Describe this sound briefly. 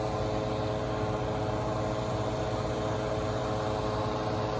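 Engine-driven balloon inflator fan running steadily at one unchanging pitch, blowing cold air into a hot air balloon envelope laid out on the ground.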